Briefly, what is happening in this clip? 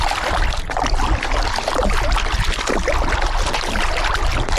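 River water rushing and splashing close by, with irregular sharp splashes over a steady wash and a constant low rumble underneath.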